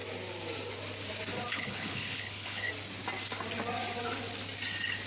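Calamari, fish and fried rice sizzling steadily on a steel teppanyaki griddle, with a few sharp clicks of metal utensils against the steel.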